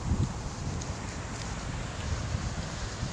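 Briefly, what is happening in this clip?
Wind rushing over a camera in a waterproof underwater case.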